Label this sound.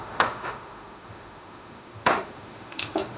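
knocks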